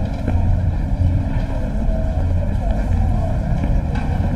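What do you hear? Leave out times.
Ambience of a busy pedestrian shopping street: passers-by talking, over a steady low background rumble.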